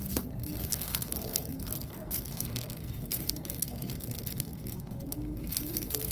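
Costume jewelry being handled and sorted: metal pieces and chain clinking and tapping together in scattered light clicks.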